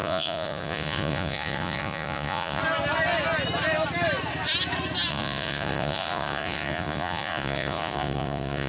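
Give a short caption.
Many voices shouting and talking over one another in a crowd, with a truck's diesel engine idling in a steady low hum underneath.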